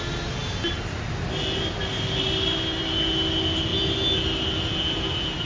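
Steady low rumble of outdoor traffic noise, with a sustained high-pitched tone that grows louder about one and a half seconds in.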